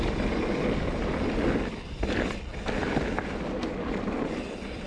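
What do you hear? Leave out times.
Mountain bike riding a dirt trail: a steady rush of wind over the microphone with tyre and rattle noise that swells and eases with speed, and a few short knocks from bumps along the way.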